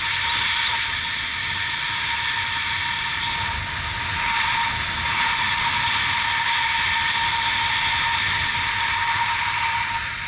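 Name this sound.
wind noise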